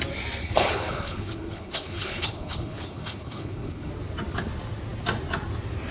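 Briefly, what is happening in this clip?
A steel wheel spanner and a car's wheel nuts and steel wheel give irregular metallic clicks and clinks, with a few louder sharp knocks, as the nuts are worked.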